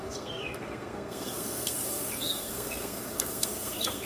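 Steak laid on a hot gas grill's grate, sizzling with a fine steady hiss that starts a little over a second in. Birds chirp over it, and a couple of light clicks come near the end.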